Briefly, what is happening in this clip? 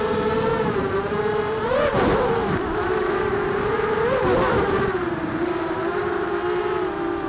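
Brushless motors and six-inch propellers of a 4S FPV quadcopter whining as picked up by its onboard camera. The pitch rises and falls continually with the throttle, swelling highest several times.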